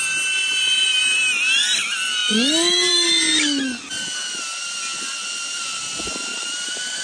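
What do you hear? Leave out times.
DJI Avata FPV drone's propellers whining in flight with steady high tones.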